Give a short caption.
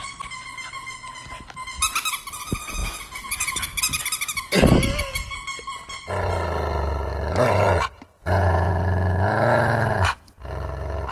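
American Bully puppy whining and yipping in high, wavering tones.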